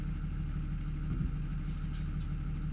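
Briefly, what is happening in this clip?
Yard tractor (utility tractor rig) diesel engine running steadily in the cab.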